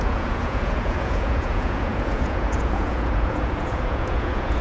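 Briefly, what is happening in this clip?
Steady low engine rumble with a faint hum running through it, holding even with no revving or changes.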